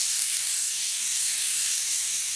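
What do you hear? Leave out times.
Compressed-air bedliner spray gun, the Raptor liner bottle screwed beneath it, hissing steadily as it sprays liner.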